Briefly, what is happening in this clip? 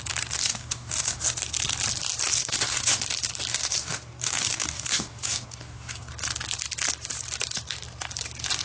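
Clear plastic wrapping crinkling and crackling as hands work it off a cardboard film-frame card, a dense, irregular run of crackles.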